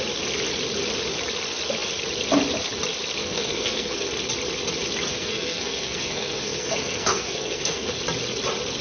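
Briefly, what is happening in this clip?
Food sizzling as it deep-fries in hot oil in a wok.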